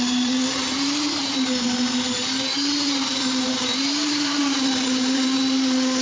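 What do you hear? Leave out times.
Electric concrete needle vibrator running with a steady motor hum and whine.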